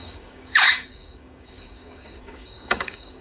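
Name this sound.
parrot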